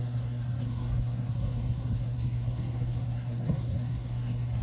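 Electric facial cleansing brush running with a steady low hum as it is worked over lathered skin.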